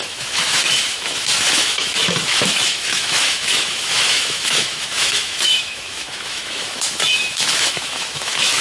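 Brush-clearing tools swung through forest undergrowth, with rustling leaves and irregular sharp snaps and cracks of stems and twigs, a few to several a second.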